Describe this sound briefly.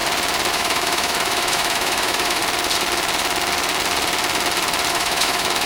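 8mm film projector running: a steady rapid mechanical clatter with a constant hum.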